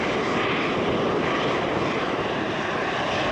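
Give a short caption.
Jet airliner engines running loud.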